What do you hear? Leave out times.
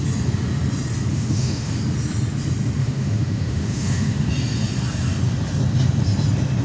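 Double-stack container train's well cars rolling past: a steady rumble of steel wheels on rail with running clatter, and thin, high wheel squeals that come and go several times.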